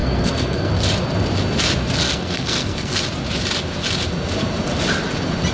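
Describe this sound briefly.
Elevated subway train running on the overhead steel structure: a steady low rumble.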